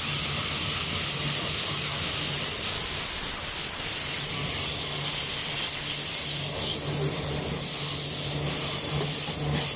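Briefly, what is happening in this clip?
Loaded iron-ore gondola wagons rolling past on steel rails: a steady rumble and hiss of wheels on track.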